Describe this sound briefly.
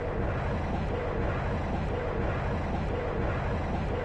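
Passenger train running steadily, heard from the driver's cab.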